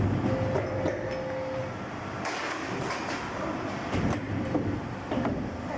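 Automatic double J hook making and welding machine running, steel wire feeding through its straightening rollers, with a continuous mechanical clatter and frequent knocks.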